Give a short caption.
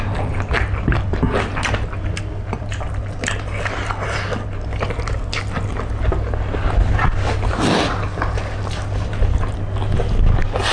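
Close-up mouth sounds of eating chicken feet by hand: irregular chewing, biting and smacking, with a steady low hum underneath.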